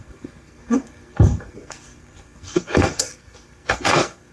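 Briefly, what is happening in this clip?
Manual clamshell heat press being opened: a dozen or so irregular clunks and knocks from its handle and upper platen, mixed with the handling of a cotton T-shirt on the press.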